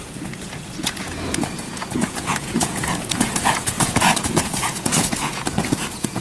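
Hoofbeats of a ridden horse on a sand arena: an irregular run of sharp strikes, loudest and thickest in the middle.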